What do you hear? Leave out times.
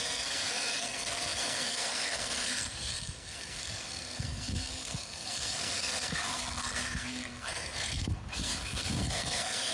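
Arrma Typhon 6S 1/8-scale RC buggy's brushless motor and drivetrain whirring as it drives across thick grass on a 4S LiPo, swelling and easing with the throttle several times.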